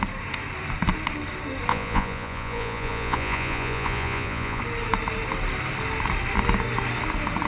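Motorcycle engine running at a slow riding pace under a steady rush of noise, with scattered sharp clicks.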